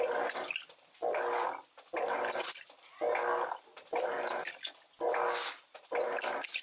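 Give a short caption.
Electrolux Turbo Economia LTE 12 top-load washer in its agitation stage.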